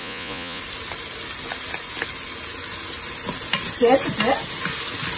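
Vegetables sizzling steadily in hot oil in a steel pot, with a wooden spatula stirring and clicking against the pot now and then in the second half.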